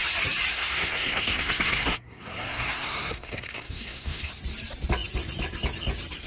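Water sprayed from a spray bottle onto a whetstone: a steady hiss that cuts off suddenly about two seconds in. It is followed by quieter, uneven spraying and rubbing on the wet stone's surface.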